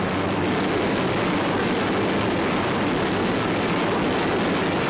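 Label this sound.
aircraft engine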